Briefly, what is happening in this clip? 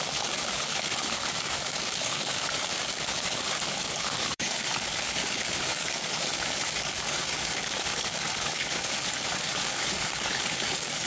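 Shallow mountain stream running over a rock bed: a steady rush of flowing water.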